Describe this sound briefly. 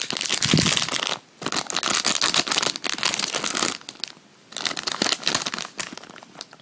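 A shiny plastic-foil blind-bag pack being torn open and crinkled in the hands, in three stretches of crackling with short breaks between them.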